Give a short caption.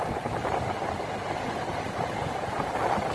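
Surf breaking and washing over a rocky shore, a steady rushing that swells and surges irregularly.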